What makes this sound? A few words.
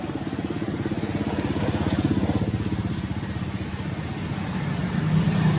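motorbike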